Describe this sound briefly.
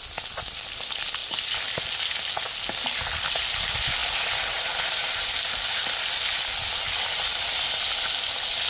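Fish pieces sizzling as they fry in hot oil in an iron kadai, with a few clicks of a steel spatula turning them.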